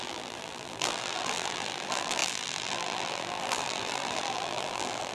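Hockey sticks slapping the ball and clacking against each other during play: a sharp crack about a second in, a couple more just after two seconds, and another near four seconds, over a steady hiss.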